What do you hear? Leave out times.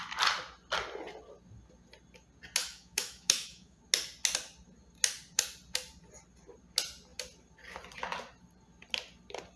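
Close-up ASMR handling of a hand-held car tool.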